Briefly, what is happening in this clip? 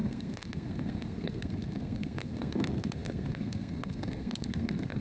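Campfire of split logs crackling, with many sharp pops over a steady low rush of flame.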